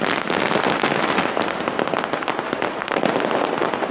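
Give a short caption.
Fireworks display.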